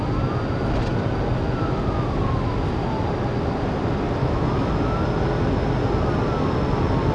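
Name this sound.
police siren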